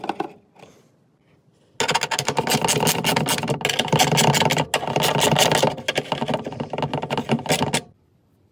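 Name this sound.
screwdriver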